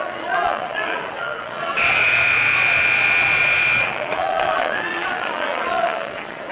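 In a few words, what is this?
buzzer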